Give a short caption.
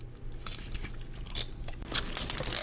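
Clear slime studded with small plastic beads squeezed, stretched and torn apart by hand over a stainless steel bowl: a run of sticky crackles and clicks. It starts softly.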